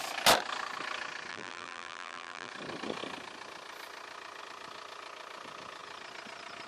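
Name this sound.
diesel engine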